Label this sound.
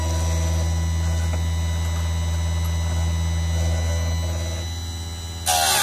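chain sharpener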